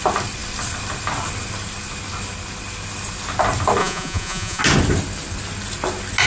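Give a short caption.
Tomato sauce frying in a pan with a faint steady sizzle, broken by sharp clicks and knocks of cooking utensils against a metal pot and its lid.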